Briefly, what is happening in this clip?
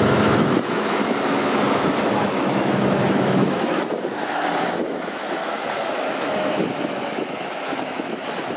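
Heavy truck traffic passing on a highway.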